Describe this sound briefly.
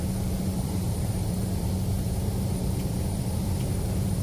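Single-engine floatplane's turboprop and propeller running steadily, heard from inside the cabin while the plane taxis on the water.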